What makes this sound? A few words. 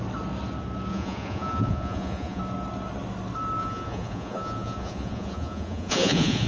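rifle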